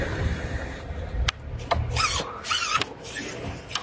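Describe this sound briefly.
Dry reed stems rustling and scraping as a hooked fish is played through the reeds, over low rumbling handling noise.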